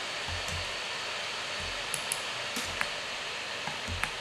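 Steady hiss of the recording's background noise, with a few faint, short clicks of a computer mouse and keyboard as faces are selected in Blender.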